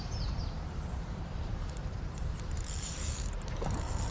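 Spinning reel being cranked to retrieve line, over a low rumble. A bird chirps a few times at the start, and a high steady insect buzz comes in about halfway.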